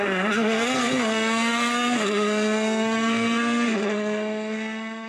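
Formula 1 car's engine accelerating through the gears: the pitch wavers at first, then climbs steadily and drops sharply at two upshifts, about two and three and a half seconds in, before fading out near the end.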